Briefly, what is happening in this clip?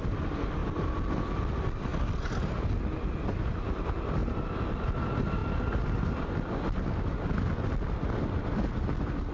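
Wind buffeting the microphone of a scooter riding at road speed, with the scooter's engine faintly underneath, humming and slowly shifting in pitch.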